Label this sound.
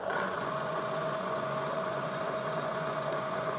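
drill press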